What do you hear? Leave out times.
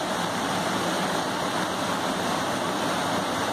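Floodwater rushing steadily across a submerged road bridge and pouring over its side, a loud, even roar.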